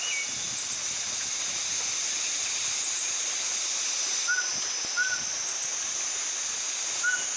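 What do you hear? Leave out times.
Owl hooting.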